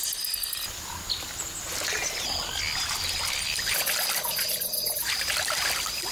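Jungle ambience of insects and frogs calling: steady high insect trills with fast pulsing chirps, and a shrill steady buzz coming in near the end.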